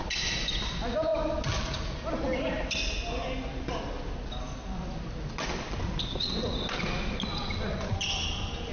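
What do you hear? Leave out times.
Badminton rallies: rackets striking the shuttlecock in sharp, irregular cracks, several in quick succession at times, echoing in a large sports hall, with players' voices between shots.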